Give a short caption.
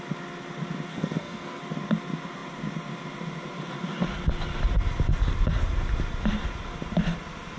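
Steady machinery hum of a ship's engine control room, made up of many steady tones.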